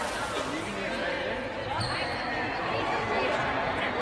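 Indistinct voices of a group of people talking in a large gymnasium, echoing off the hard floor and walls. There is an abrupt change about halfway through.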